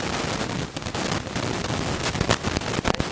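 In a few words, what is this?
crackling noise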